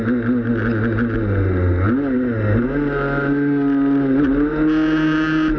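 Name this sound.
ATV engine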